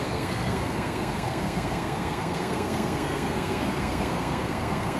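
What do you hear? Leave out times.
Racing go-kart running at speed.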